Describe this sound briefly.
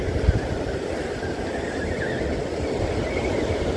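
Steady rumble of sea surf and wind buffeting the microphone.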